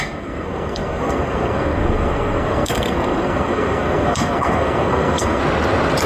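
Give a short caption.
Eating sounds from crab: sharp, irregular cracks and clicks of crab shell over a steady background hiss.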